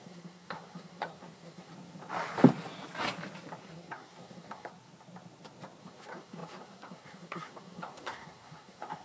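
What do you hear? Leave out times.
Engine oil dripping from the oil filter area into a plastic drain pan: a faint, fast pattering of small ticks while the filter is worked loose by hand.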